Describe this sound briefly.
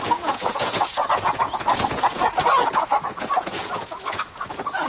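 Hens clucking and squawking in a flurry, with wings flapping, as a hen is seized by hand.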